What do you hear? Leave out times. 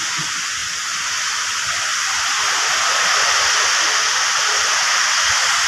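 Steady rain falling in a storm, a dense even hiss.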